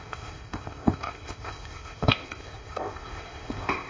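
Light clicks, clinks and rustles of small wrapped ornaments and packing material being handled and unwrapped, with a sharper click about two seconds in and another near the end.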